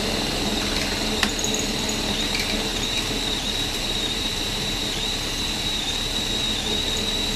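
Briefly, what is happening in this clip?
Cordless drill with a 5/16-inch bit running steadily, drilling the threads out of the lower subframe mounting bolt hole on a Honda Gold Wing motorcycle.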